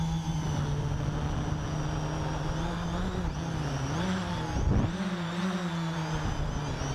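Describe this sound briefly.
Electric motors and propellers of a drone in flight, heard from the camera on board: a loud, steady high-pitched hum over a hiss of rushing air, its pitch wavering as the motors speed up and slow down. A brief knock comes late on.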